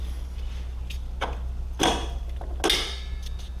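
A steel bolt being pulled out of a motorcycle's rear suspension linkage pivot, giving a few short metallic clicks, the two loudest about two and three seconds in, the last with a brief ring. A steady low hum runs underneath.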